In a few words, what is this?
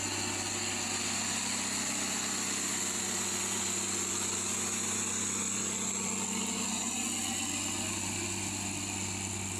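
tractor engine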